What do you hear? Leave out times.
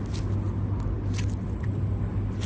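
Clear slime squeezed and pressed by hand, giving several irregular, sharp clicking pops as trapped air bubbles burst, over a steady low hum.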